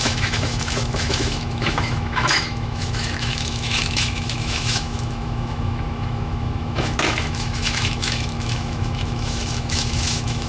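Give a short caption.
Toothbrush packaging being handled: a plastic wrapper crinkling and tearing, with scattered clicks and taps.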